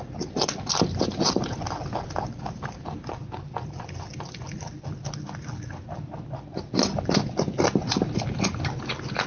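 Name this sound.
rabbit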